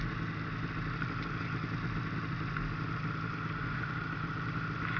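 Snowmobile engine idling with a steady low drone while the sled sits stuck in deep snow.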